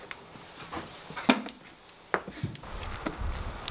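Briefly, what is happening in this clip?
A series of knocks, bumps and clatter from a classroom door being pushed open and people climbing onto a counter and out through a window.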